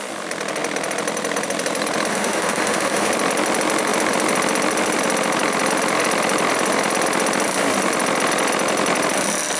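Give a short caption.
MVVS 26cc two-stroke petrol engine in a Yak 54 RC model, running on the ground with its propeller turning.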